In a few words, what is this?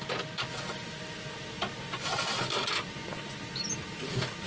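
wooden boards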